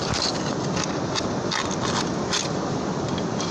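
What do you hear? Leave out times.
Thin metal rod scraping and clicking against rock and wet sand as it is worked into a worm burrow: a string of short, sharp scrapes.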